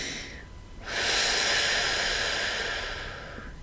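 A woman breathing slowly and deeply: a short breath, then a long breath of about two and a half seconds that fades away. It is a calming breath as she comes out of a meditative state.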